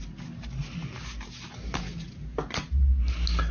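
Baseball cards being handled and flipped through by hand, card sliding against card in a few faint, light clicks and rustles. A dull low bump comes about two and a half seconds in.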